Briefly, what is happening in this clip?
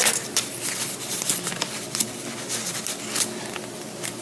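Origami paper rustling and crinkling faintly as it is handled, folded and creased by hand, with many short crisp ticks scattered irregularly throughout.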